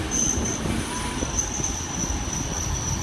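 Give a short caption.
Steel wheels of a heritage passenger train running on curved track, heard from an open carriage window: a steady low rumble.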